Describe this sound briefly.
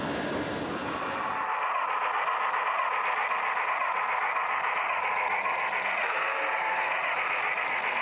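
Train passing, its wheels clicking over rail joints with a heavy rumble.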